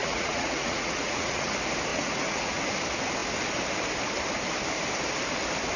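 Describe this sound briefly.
Waterfall rushing steadily: an even, unbroken sound of water falling onto rocks.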